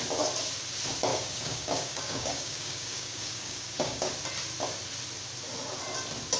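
Metal spatula scraping and stirring diced potato and onion as they sauté in oil in a metal kadai, irregular scrapes over a steady frying sizzle.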